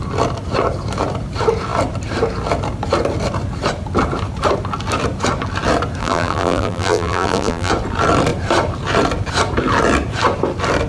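A homemade heart-model pump, a party balloon stretched over a plastic cup, pressed and worked by hand, giving a run of irregular rubbing and scraping sounds and small clicks.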